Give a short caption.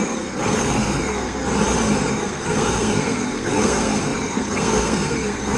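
Ninja countertop blender whipping raw eggs.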